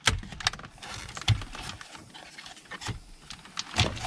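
Plastic dash trim of a Nissan Titan clicking and knocking as the A/C control panel is wiggled loose by hand, with a sharper knock about one and a half seconds in and another near the end.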